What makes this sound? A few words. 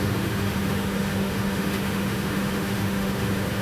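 tractor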